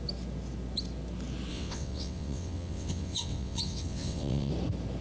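Felt-tip marker squeaking faintly on a whiteboard in a few short, high strokes while drawing, the loudest two close together about three and a half seconds in.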